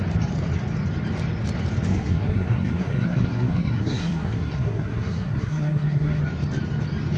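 Moving bus heard from inside the cabin: steady low engine rumble with road and tyre noise as it drives along the street.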